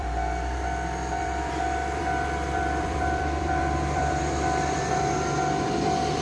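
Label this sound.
shunting locomotive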